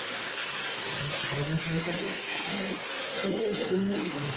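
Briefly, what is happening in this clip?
Land Rover Defender 90 off-road engine running at a steady pitch.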